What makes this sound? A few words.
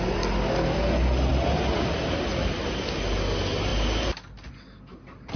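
freezer drawer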